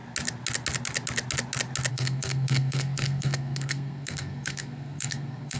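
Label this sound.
computer keyboard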